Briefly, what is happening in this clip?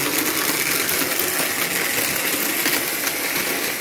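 Model electric train running on metal track: a small electric motor whirring with a steady whine and the wheels rattling along the rails.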